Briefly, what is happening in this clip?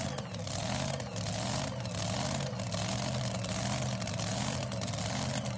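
A drag car's engine running loud and steady at idle.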